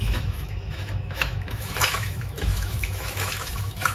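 Water and liquid splashing and sloshing as raw chicken skin is washed and kneaded by hand, with a few sharper wet splashes.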